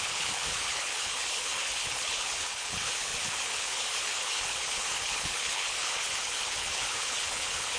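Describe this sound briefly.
Santō Ōtaki, a tall narrow waterfall on a rock face, giving a steady, even rush of falling water. An uneven low rumble runs beneath it.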